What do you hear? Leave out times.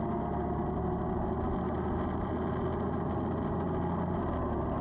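Honda Gold Wing DCT's flat-six engine running at road speed under a steady rush of wind and road noise, heard from the rider's seat. Its pitch rises and falls slowly as the speed changes.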